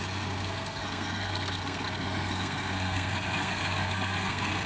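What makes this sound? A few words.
combine harvester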